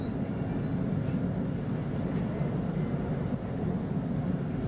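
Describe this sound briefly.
Siemens Inspiro metro train running along the line, heard from on board: a steady low rumble from the wheels and running gear.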